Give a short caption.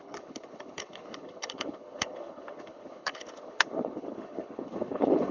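Hand ratchet clicking as it drives screws into a lawnmower engine's plastic shroud.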